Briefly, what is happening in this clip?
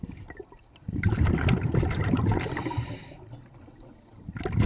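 Scuba regulator breathing underwater.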